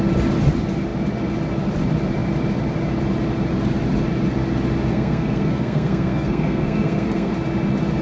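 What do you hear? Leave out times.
Scania N230UD double-decker bus heard from inside, running with the steady vacuum-cleaner-like "hoovering" whine these Scanias are known for, over a low rumble.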